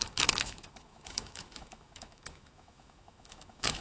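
Butter wrapper crinkling and tearing as a piece of butter is unwrapped by hand, in short scattered crackles with a louder flurry near the end.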